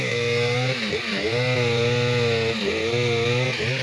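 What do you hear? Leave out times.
Stihl 051 two-stroke chainsaw running at full throttle while ripping a log lengthwise, its engine pitch swinging up and down as the chain loads and frees in the cut.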